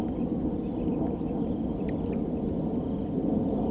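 Steady outdoor background noise: an even low rumble, with a faint high steady whine above it.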